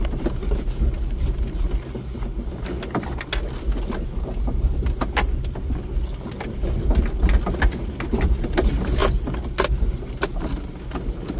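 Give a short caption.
Jeep Wrangler creeping over a rocky dirt trail, heard from inside the cab. A steady low engine hum runs with frequent sharp clicks and light rattling from the jolting vehicle and the stones under the tyres.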